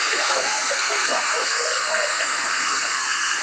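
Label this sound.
waterfall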